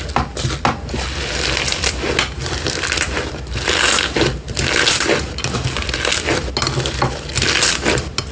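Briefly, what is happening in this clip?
Iceberg slime with a dried crust crunching and crackling under pressing hands, a dense run of crisp crackles.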